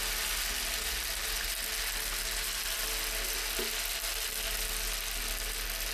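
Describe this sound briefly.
Batter-coated cauliflower florets deep-frying in hot oil: a steady sizzle and bubbling with no letup.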